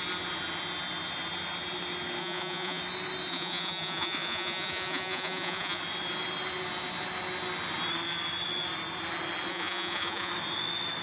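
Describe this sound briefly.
A 450-size quadcopter's brushless motors (750 kV, spinning 10-inch props) whining steadily as it hovers in position-hold (loiter) mode. The pitch wavers slightly as the flight controller makes its own small corrections.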